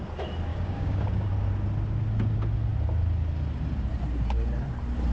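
Pickup truck engine idling with street traffic around it: a steady low hum that swells from about a second in. There is a sharp knock at the start and a few light clicks and knocks through the rest.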